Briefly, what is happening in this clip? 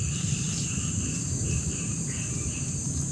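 A steady high-pitched drone of insects in dense tropical undergrowth, with short repeated chirps coming and going in a lower register and a low steady noise underneath.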